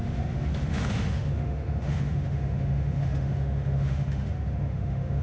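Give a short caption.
Double-decker bus heard from its upper deck while on the move: a steady low engine rumble with a faint whine, and scattered rattles and knocks from the body.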